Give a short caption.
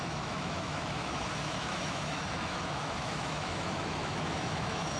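Consolidated B-24 Liberator (LB-30) on landing approach.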